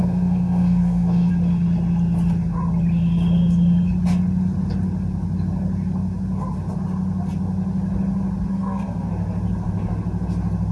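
A steady low motor hum, like an engine running at idle, its tone shifting slightly partway through, with a few faint clicks over it.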